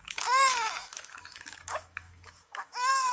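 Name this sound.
baby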